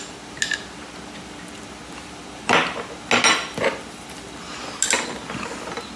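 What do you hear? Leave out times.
Light clinks and knocks of metal spoons and a glass hot sauce bottle being handled as sauce is poured onto a spoon: a few short, separate sounds.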